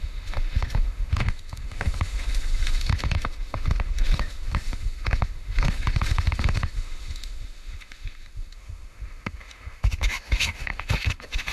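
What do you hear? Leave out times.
Norco Shore 2 full-suspension downhill mountain bike rattling and clattering at speed over a rough forest trail: tyres on dirt and a dense run of sharp knocks from chain, frame and suspension over a low rumble, heard from a chest-mounted camera.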